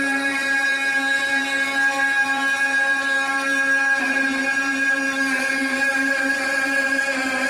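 Devotional chanting in a mosque: a long held note at a steady pitch that steps to a new held note about four and a half seconds in.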